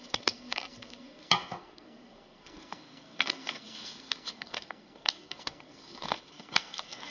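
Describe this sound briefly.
Handmade paper blind bag crinkling and crackling as it is handled and turned.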